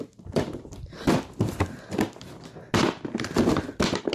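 Boxed toy packaging being handled roughly: an irregular string of sharp knocks and crinkles of the plastic and cardboard.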